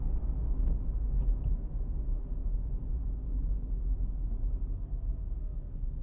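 Steady low rumble of a car driving, engine and tyre noise heard inside the cabin, with a faint note that falls slowly in the second half.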